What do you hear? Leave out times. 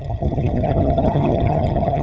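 Underwater recording of a scuba diver breathing through a regulator.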